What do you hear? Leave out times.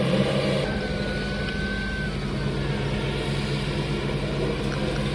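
Diesel engines of road-paving machinery, an asphalt paver and a tandem road roller, running steadily with a broad mechanical clatter, slowly getting quieter.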